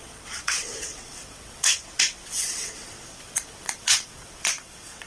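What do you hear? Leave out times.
A handful of sharp, irregular clicks and taps, about seven in all, as a wooden-handled ferro rod is handled and pushed into a snug tooled leather holder.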